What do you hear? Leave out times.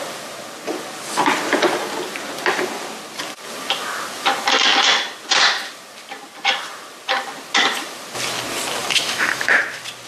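Metal parts and tools handled at a bench vise.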